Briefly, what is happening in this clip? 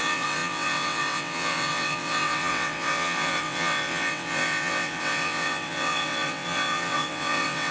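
Storm Vulcan Blockmaster 85B surfacing machine cutting the deck face of a cast-iron Jeep 258 cylinder head, resurfacing it flat. A steady rasping cut with several high ringing tones.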